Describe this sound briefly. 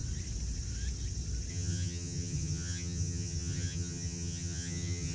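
Steady outdoor insect chorus.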